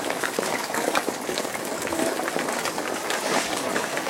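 Footsteps of many people walking on a concrete road: a steady scatter of light taps and scuffs.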